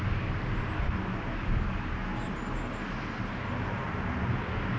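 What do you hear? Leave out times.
Outdoor town ambience.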